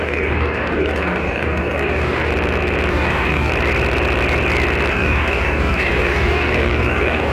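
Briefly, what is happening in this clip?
Paramotor engine and propeller running steadily at cruising power, loud and close.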